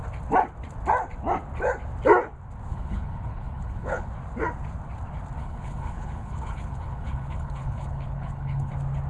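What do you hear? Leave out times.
Dogs barking in play.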